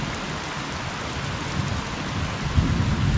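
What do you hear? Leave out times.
Steady rainfall heard through a window, an even hiss of drops.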